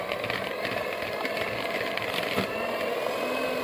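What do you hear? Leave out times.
Moulinex electric hand mixer running steadily, its twin beaters whipping butter and condensed milk into a cream in a plastic bowl.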